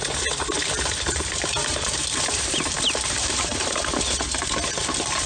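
Many ducklings jostling together in a metal basin: a steady patter of small taps and scrapes, with a few short peeps about halfway through.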